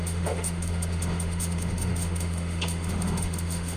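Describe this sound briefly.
Wheat flour being sifted through a hand-shaken sieve over a steel bowl: a quick, even run of light scratchy ticks and rattles as the sieve is shaken, over a steady low hum.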